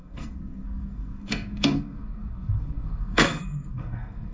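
Steel brake linkage on a 7¼-inch gauge steam locomotive chassis being worked by hand: four light metallic clicks and clunks, the last one followed by a brief high ring.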